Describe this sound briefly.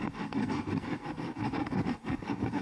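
Running footfalls and the jostling of a hand-held action camera on its own microphone, a steady rumble of rapid knocks.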